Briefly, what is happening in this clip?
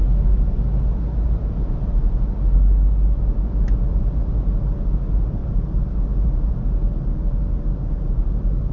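Steady low rumble of road traffic and an idling car, heard from inside the car's cabin while it waits at a light, as double-decker buses and cars pass in front.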